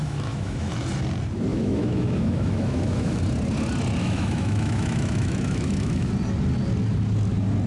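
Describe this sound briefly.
Off-road truck engines: one holds a steady note.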